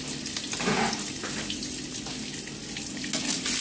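Hot cooking oil sizzling and crackling in a kadai, with one brief louder moment about a second in.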